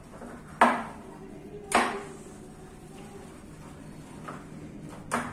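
Spoon knocking against a bowl while stirring pancake batter: three sharp clinks with a short ring, about half a second in, again a second later, and near the end.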